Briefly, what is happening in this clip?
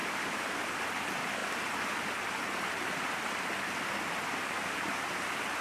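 Steady rushing of a flowing river or stream.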